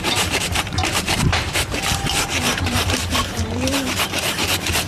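Peeled raw cassava root rasping on a hand grater, scraped back and forth in rapid, regular strokes as it is shredded.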